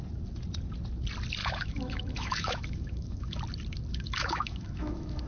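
Shallow muddy water splashing and trickling, with about four short splashes over a steady low rumble.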